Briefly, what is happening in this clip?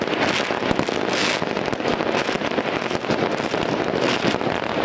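Many aerial fireworks going off at once: a dense, unbroken crackle of bangs and pops that holds steady throughout.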